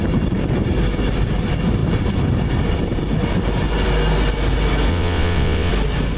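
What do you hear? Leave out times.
Virgin Trains express passenger train running steadily through the station: continuous rolling noise of wheels on rail with a steady whine.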